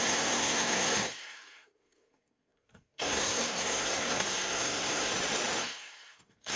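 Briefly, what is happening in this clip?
Electric drill boring into a plastered wall in three runs.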